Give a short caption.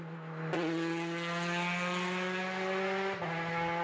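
Rally cars at full throttle on a tarmac stage: the engine revs climb high and drop back in steps at each upshift.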